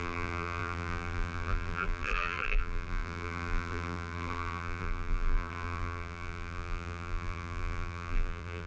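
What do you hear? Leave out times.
CFMoto X5 ATV engine running over rough, rocky ground.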